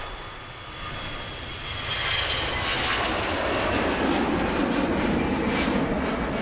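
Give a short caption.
Jet airliner taking off and climbing away.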